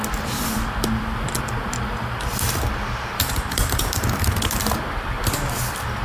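Computer keyboard being typed on: a scattered run of faint key clicks that grows thickest about halfway through, with the single loudest click near the middle, over a faint low steady hum.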